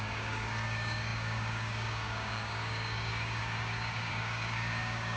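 A steady low mechanical hum from a running motor, holding one pitch and level throughout.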